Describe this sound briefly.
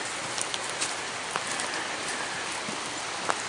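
Steady rushing of creek water with footsteps on a dirt trail, marked by scattered small sharp clicks and crunches.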